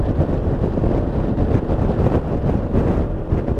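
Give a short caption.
Yamaha XMAX 300 scooter under way: wind rushing over the microphone, with the scooter's single-cylinder engine running steadily underneath.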